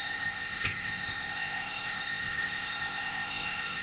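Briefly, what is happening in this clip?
Electric stand mixer running with a steady whine while it beats the sponge-cake eggs.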